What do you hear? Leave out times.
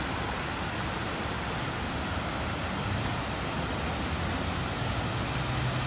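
Steady hiss of rain and water on a flooded street, with cars driving through the standing water.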